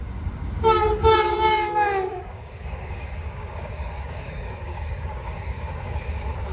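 High-speed electric train sounding its horn as it approaches: a short blast, then a longer one, falling slightly in pitch at the end. The steady rush of the train passing at speed follows.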